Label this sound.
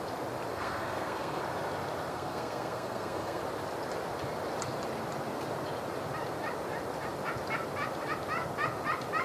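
turkey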